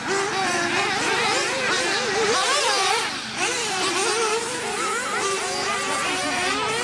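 1/8-scale RC off-road buggy running laps, its motor revving up and down over and over through the corners and straights.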